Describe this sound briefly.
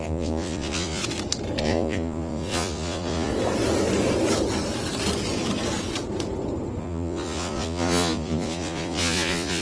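Tape being pulled and torn and paper crinkling in the hands, with scattered small clicks and knocks, over a steady low hum.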